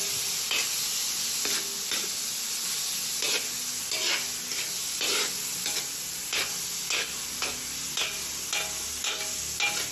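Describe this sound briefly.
Ground pork with onion and garlic sizzling in oil in a wide metal kawa (wok).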